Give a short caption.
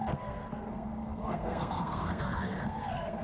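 Onboard sound of a 1:8 scale electric R/C buggy racing on dirt: its Hobbywing 3600kv brushless motor whines up and down in pitch as the throttle is worked, over the rattle and rumble of the tyres and chassis on the rough track.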